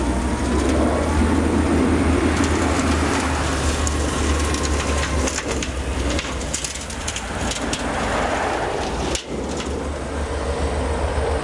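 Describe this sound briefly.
F-15 fighter jet's twin turbofan engines running at high power through a maneuvering pass: loud, continuous jet noise. In the latter part the sound sweeps up and down in pitch as the jet passes over.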